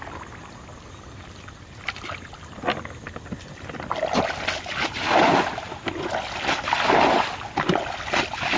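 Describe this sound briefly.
Hands working through shallow muddy paddy water, with faint squelches and small splashes.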